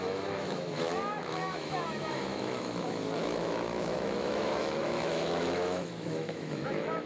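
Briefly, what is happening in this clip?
Three speedway motorcycles racing, their engines running together and rising and falling in pitch as the riders accelerate and back off through the turns.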